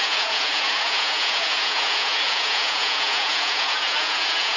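Heavy rainstorm with wind: a steady, loud rushing hiss of torrential rain.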